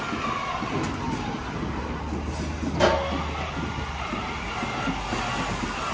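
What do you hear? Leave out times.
Milking parlour machinery running.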